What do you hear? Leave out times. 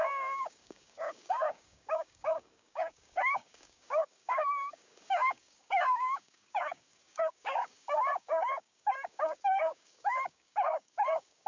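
Beagles baying on a rabbit's scent as they run it through brush.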